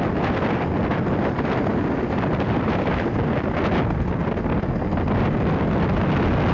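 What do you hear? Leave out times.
Loud, steady wind rushing over the microphone of a vehicle moving along an open road, with vehicle and road noise underneath.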